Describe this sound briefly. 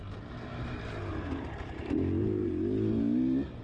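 Dirt bike engine being ridden hard: repeated bursts of throttle, the pitch climbing through each burst and stepping between gears, with the engine dropping back to a lower drone between bursts. A few sharp clicks stand out.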